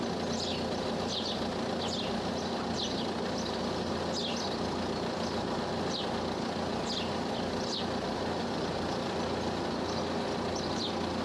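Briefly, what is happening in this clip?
Steady hum of idling car engines waiting at lowered level-crossing barriers.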